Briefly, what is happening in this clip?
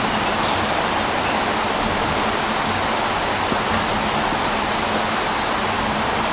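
Steady high-pitched insect chorus droning without a break, over a soft even hiss.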